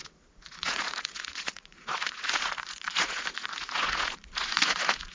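Footsteps crunching on crusted snow, about one step a second.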